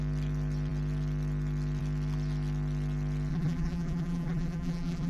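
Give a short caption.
Steady low electrical mains hum with a buzzy edge, holding at one level without change.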